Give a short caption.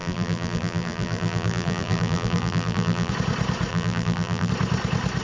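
1972 Honda SL350's air-cooled parallel-twin engine idling steadily, fired by a crank-triggered transistor ignition that replaced the original cam-triggered points.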